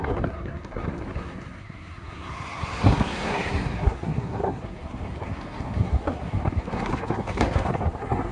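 Wind buffeting the microphone of a moving electric motorcycle, a rushing, rumbling noise without any engine note. A louder rushing swell comes about three seconds in, and a few sharp knocks come near the end.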